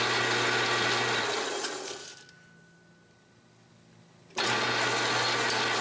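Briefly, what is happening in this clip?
Atlas/Craftsman 12-inch metal lathe running loud and steady while single-point cutting a thread.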